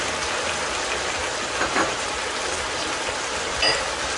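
Pot of vegetables and fried turkey wings sizzling on the stove: a steady, even hiss, with two light knocks, the louder one near the end.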